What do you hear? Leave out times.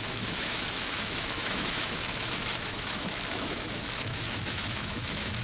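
Heavy rain drumming on a moving car's roof and windshield, with tyre and road rumble from the wet highway underneath, heard from inside the car.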